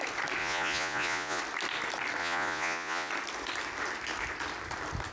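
Audience applauding, a dense patter of many hands clapping that builds quickly and then tails off toward the end.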